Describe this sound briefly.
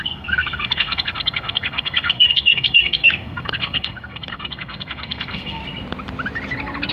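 A caged bulbul chattering in rapid runs of short, high notes.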